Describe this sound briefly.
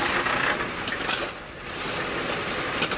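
Wet concrete being tipped out of a hoisted steel bucket and scraped onto the slab, with repeated scrapes and knocks. An engine runs steadily underneath.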